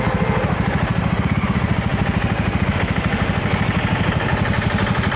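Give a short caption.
Jawa Classic's 293cc single-cylinder engine running at low revs under the rider, a steady exhaust beat as the bike rolls slowly.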